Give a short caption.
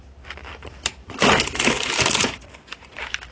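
Rummaging through a container of nails: scattered small clicks and rustling.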